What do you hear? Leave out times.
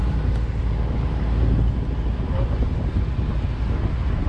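Tour boat's engine running steadily under way, a continuous low drone.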